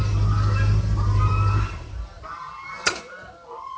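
Ford pickup truck engine running steadily with a low hum, then shut off about two seconds in. About a second later comes one sharp click, the truck's door latch opening.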